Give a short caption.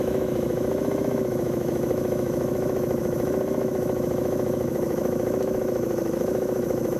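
Small 2.5 hp outboard motor running steadily at low trolling speed, its pitch wavering slightly.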